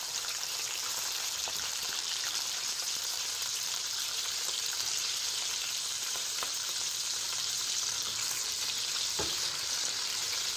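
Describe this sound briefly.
Mackerel pieces frying in hot oil with garlic in a non-stick pan. A few knocks come first.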